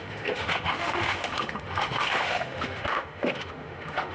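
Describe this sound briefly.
Hands scraping and pressing potting soil and small brick pieces in a plastic pot.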